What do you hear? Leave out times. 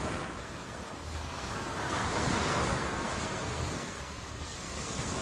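Sea surf washing onto the beach, a steady rush that swells and eases a few times, with wind buffeting the microphone.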